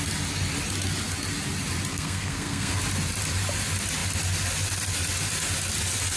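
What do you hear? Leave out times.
N gauge model train, a TOMIX E231 series 0 set, running on its track: a steady fine crackling rattle of the small wheels on the rails with a low hum underneath.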